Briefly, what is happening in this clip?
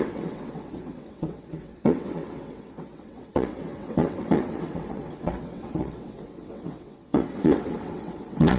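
Aerial firework shells bursting one after another.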